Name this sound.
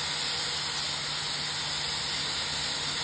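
jet engine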